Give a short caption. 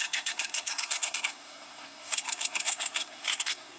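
Fabric scissors cutting thin dress-lining fabric: four quick runs of rapid snips with short pauses between.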